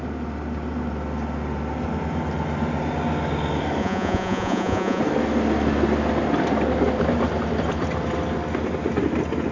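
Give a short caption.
Kubota MX5100 compact tractor's diesel engine running steadily under load while pulling a land plane.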